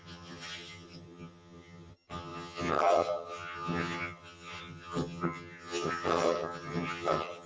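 A dog barking a few times in short separate barks, loudest about three seconds in and again about six seconds in.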